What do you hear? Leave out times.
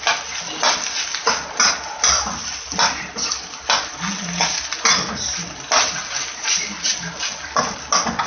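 Metal spatula stirring and scraping fried rice in an aluminium pan.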